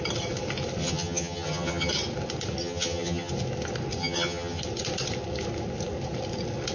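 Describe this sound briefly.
An egg frying in oil in a nonstick pan.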